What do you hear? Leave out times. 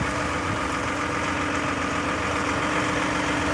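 Volvo FL6 truck's turbocharged, intercooled six-cylinder diesel running at low speed as the truck drives slowly, with a steady hum.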